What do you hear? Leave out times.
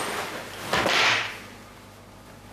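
Clothing rustling and swishing as a jacket is pulled off.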